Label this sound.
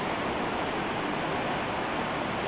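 ship wake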